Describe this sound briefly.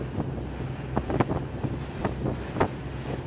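Small boat at sea: its engine hums steadily under wind buffeting the microphone, while waves slap and splash against the hull at irregular intervals, a few sharply louder.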